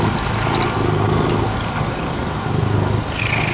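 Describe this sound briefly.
A ginger-and-white domestic cat purring in steady rhythmic cycles while it rubs against a person's trouser legs, with faint fabric rustles.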